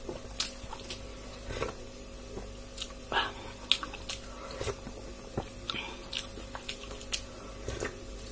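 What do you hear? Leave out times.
Biting and chewing fried pakoras (batter-fried potato and chilli fritters) close to the microphone.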